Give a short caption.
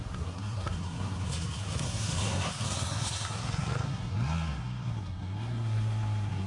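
Motorcycle engines running as the bikes ride up a dirt track toward a water crossing.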